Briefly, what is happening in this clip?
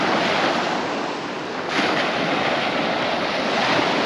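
Small sea waves breaking and washing up a sandy shore.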